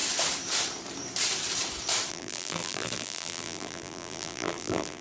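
Plastic shoe-box wrapping being rustled and crinkled by hand in bursts, followed by two sharp knocks about four and a half seconds in.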